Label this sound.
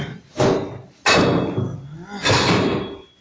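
slams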